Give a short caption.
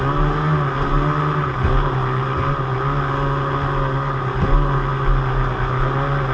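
Yamato racing outboard motor on a small hydroplane running at speed, mostly steady, its pitch dipping briefly several times and climbing back, with wind and water rush.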